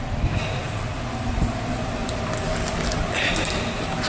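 Steady low mechanical hum of food-truck equipment, with a few light clicks and a brief rubbery rustle about three and a half seconds in as a nitrile glove is pulled at.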